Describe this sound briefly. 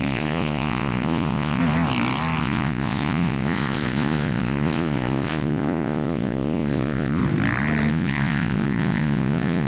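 Racing quad bikes' engines revving hard and easing off over and over as they run the track and jumps, with more than one engine heard at once.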